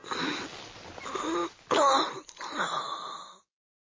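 A man's voice making sleep sounds: four short snores and grunts spaced across a few seconds. The sound then cuts off to silence shortly before the end.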